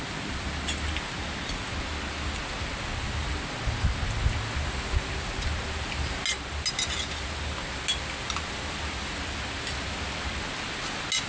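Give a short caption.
Spoons clinking against plates a few times as two people eat.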